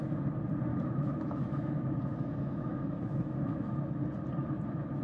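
Traeger pellet grill's fan running with a loud, steady hum, with a few faint scrapes of a wooden spoon stirring beans in a cast iron skillet.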